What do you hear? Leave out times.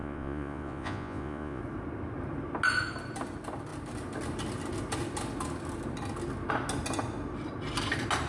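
Wooden spatula stirring in a cooking pot, knocking and scraping against its sides in a string of clatters.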